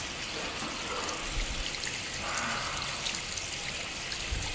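Steady trickle of urine streaming into a urinal.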